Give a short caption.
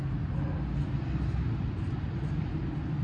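Long-haired domestic cat purring, a steady low rumble, while a hand strokes its head.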